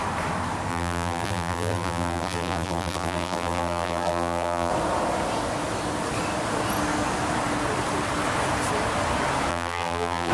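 Outdoor background with a steady low hum. From about one and a half seconds in there is a quick run of about a dozen sharp clicks lasting a couple of seconds, and a single brief high chirp comes near seven seconds in.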